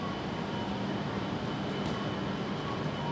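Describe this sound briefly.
Steady hum and rumble of a Shinkansen platform, with a low drone from the train standing at the platform and a faint high whine above it.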